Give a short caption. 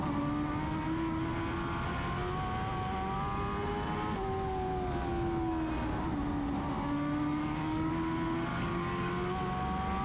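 Dwarf race car engine running hard under racing load.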